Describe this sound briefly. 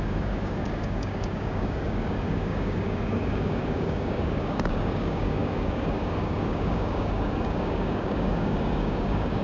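A car's engine idling steadily.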